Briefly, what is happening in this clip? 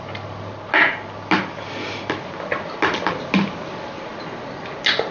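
Metal spoon clicking and scraping against a blue plastic bowl while food is scooped up: a scatter of short sharp clicks.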